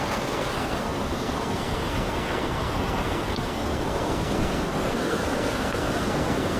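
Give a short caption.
Ocean surf breaking and washing up a beach.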